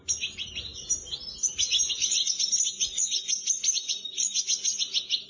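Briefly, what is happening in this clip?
Seventeen-day-old European goldfinch fledglings giving rapid, high, continuous chirping calls: begging as they are hand-fed from a syringe.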